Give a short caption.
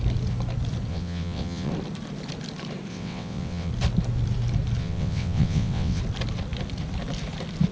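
Dog eating raw meat out of a plastic basket: irregular wet licking, smacking and chewing clicks, over a steady low hum.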